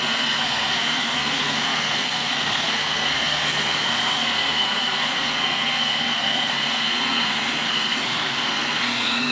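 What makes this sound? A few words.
motorcycle engine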